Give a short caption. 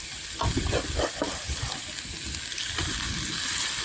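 Herb omelette sizzling in oil in a frying pan.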